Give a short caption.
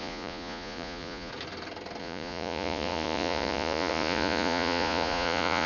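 Truck engine running, its revs rising and falling.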